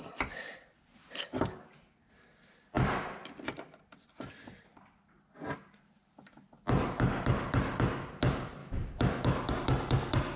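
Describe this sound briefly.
Metal knocks on a screwdriver driven into a single-piston Nissan GQ Patrol brake caliper to push the piston out through the brake-line hole. A few scattered knocks come first.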